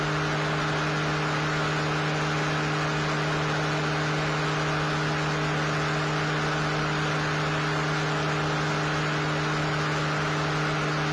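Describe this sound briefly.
Upright vacuum cleaner running steadily: a loud, even motor hum at one constant pitch.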